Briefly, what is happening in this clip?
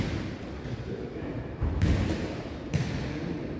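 A jokgu ball struck by players' feet and bouncing on the hard gym floor during a rally: three sharp thuds, the first the loudest, each echoing briefly in the hall.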